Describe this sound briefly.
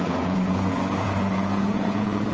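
Historic rally cars at full throttle: an Alpine A110's four-cylinder engine revving.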